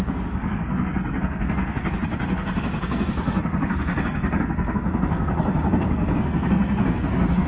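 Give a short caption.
GWR steam locomotive hauling a train up a gradient, its exhaust and running noise a steady low rumble that grows louder as it approaches.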